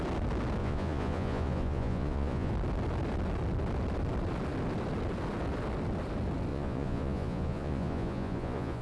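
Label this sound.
motorcycle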